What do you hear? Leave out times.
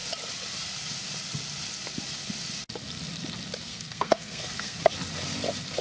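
A wooden spatula scrapes and clicks around an aluminium pot as black peppercorns are stirred in oil.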